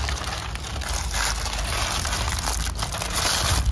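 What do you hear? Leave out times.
Aluminium foil crinkling and crackling as hands pull it open and peel it back, with a steady low rumble underneath.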